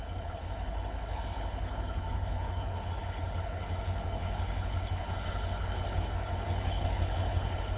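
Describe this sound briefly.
A passenger train pulling out of the station platform.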